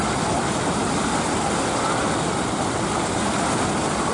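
Steady low outdoor background noise, with a couple of faint short chirps.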